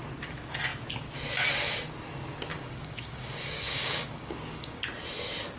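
Food being handled at close range to build a lettuce wrap: crisp lettuce leaves rustling and sauced noodles lifted with chopsticks, giving three short rustles and scattered small clicks.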